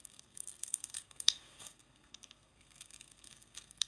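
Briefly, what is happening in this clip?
Knife blade cutting through scored bar soap, small soap cubes breaking off with crisp, crunchy crackling in irregular bursts.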